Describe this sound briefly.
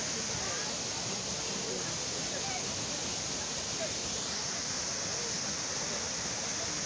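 Waterfall: a steady, loud rush of water pouring over rocks, with faint voices of people underneath.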